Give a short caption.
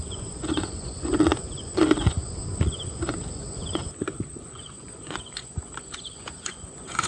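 Cooked crab being eaten by hand: irregular crunches and clicks of shell being bitten and chewed, in short bouts. Under it runs a steady high-pitched insect drone.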